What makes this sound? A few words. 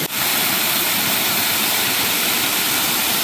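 waterfall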